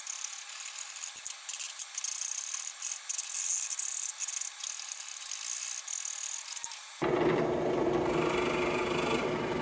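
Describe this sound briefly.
A pierced shaping rasp scraping a small hardwood block in repeated strokes.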